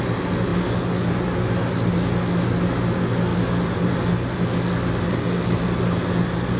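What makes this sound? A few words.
hair clipper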